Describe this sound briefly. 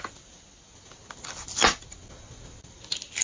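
Glossy slime being handled, giving crisp irregular clicks and pops.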